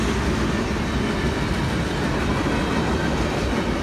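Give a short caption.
CSX freight train approaching a grade crossing, its locomotive air horn sounding the crossing signal of four blasts (long, long, short, long) and growing louder.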